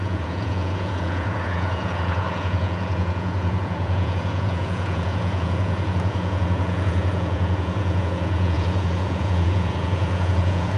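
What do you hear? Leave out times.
Six diesel locomotives working together, a deep steady engine drone with rail noise that grows louder as the train approaches.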